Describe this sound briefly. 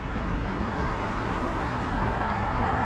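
Steady city road traffic.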